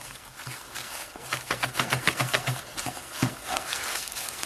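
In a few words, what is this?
steel wool scrubbing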